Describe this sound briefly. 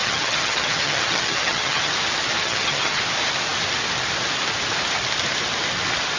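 Hailstorm: hail and heavy rain pelting the ground and parked cars, a dense steady hiss of countless impacts.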